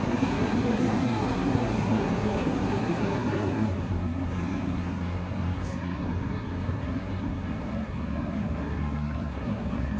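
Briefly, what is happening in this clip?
Volvo D11 10.8-litre diesel of a 2009 Volvo VNM semi tractor running as the truck moves at low speed.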